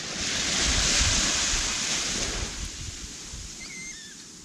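A small wave breaking and washing up a sandy beach: the surf swells over the first second or so and fades away by about three seconds in. Wind rumbles on the microphone underneath.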